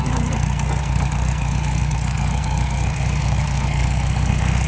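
Motor trike engine idling steadily with an even low rumble.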